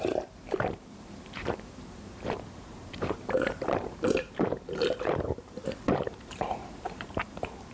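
A person gulping water from a plastic cup in a long drink, swallow after swallow at about two a second, picked up close on a lapel microphone.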